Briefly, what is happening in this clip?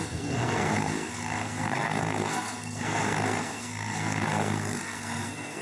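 Radio-controlled model helicopter flying.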